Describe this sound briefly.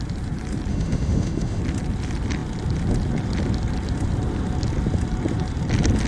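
Low rumble of wind and road noise picked up by a bicycle-mounted camera while riding slowly on pavement.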